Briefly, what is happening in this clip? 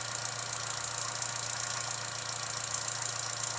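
Holden Cruze 1.4-litre turbo petrol Ecotec four-cylinder engine idling steadily, heard close up at the open bonnet.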